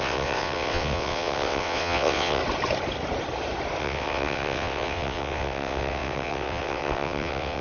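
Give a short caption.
Choppy open bay water washing and splashing, with wind buffeting the microphone.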